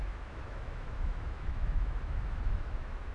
Vennford Reservoir windward shore - the trees sing and dance to storm eleanors tune
a small belt of mixed but mainly coniferous tall trees surround the beautifully small Vennford reservoir on Dartmoor. Storm Eleanor was doing her creative best and the trees were interpretive singers and dancers to her tune....truly magical.
Recorded on hand held Olympus LS5 with on-board mics
United Kingdom, 4 January